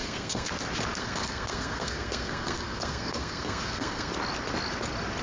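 Footsteps walking away, a few steps a second, growing fainter toward the end, over faint night insects.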